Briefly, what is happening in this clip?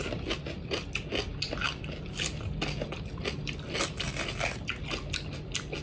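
Crunching and chewing of raw green bell pepper, a dense, uneven run of crisp crunches.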